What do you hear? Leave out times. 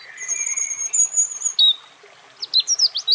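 European robin singing.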